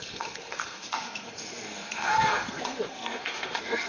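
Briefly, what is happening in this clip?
Pickleball paddles hitting the plastic ball in a dinking rally at the net.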